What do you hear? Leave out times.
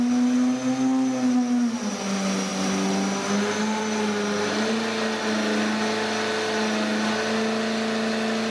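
Ferrari 458 Speciale's 4.5-litre V8 running on a chassis dyno through a Fi Exhaust valvetronic cat-back exhaust.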